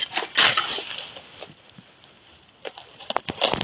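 A digging blade scraping and crunching into dry, sandy soil at a burrow entrance, with a few sharp strokes in the first second. Near the end comes a quicker run of crackling and rustling as loose dirt shifts and a hand works down into the hole.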